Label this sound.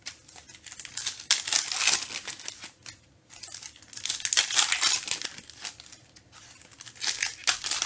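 card pack wrapper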